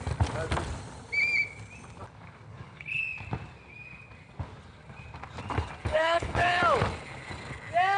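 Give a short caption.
Downhill mountain bikes rattling down a rough, rooty forest track as riders pass one after another, with spectators shouting encouragement.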